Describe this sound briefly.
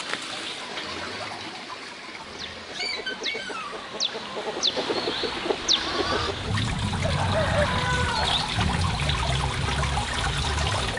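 Outdoor ambience of birds chirping over a steady trickle of running water.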